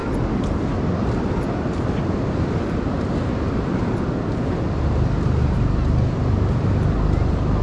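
Steady noise of beach ambience, distant surf and air, with a low rumble that grows louder about five seconds in.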